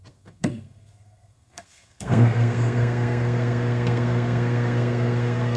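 A few faint clicks as a small brass cap screw is turned by hand into a collet-held arbor, then about two seconds in the lathe switches on and runs with a steady hum. The spindle is running in reverse so the screw does not unscrew from the fixture.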